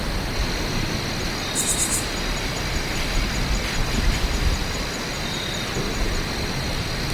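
Insects, crickets among them, chirping in fast, even pulses over a steady high drone, with a brief, very high buzzy trill about one and a half seconds in, over a low rumble.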